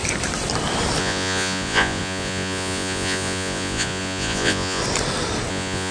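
A few sharp clicks and taps over a faint background as a small bass just caught on a line is handled and gripped by the lip. The loudest click comes about four and a half seconds in.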